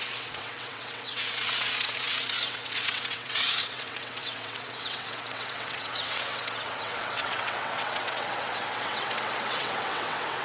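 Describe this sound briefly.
Oil sizzling on a hot griddle as it is wiped on with a paper towel, with scratchy wiping strokes, while the griddle is being seasoned.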